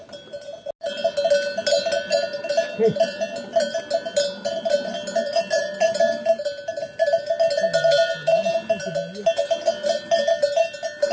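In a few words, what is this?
cowbell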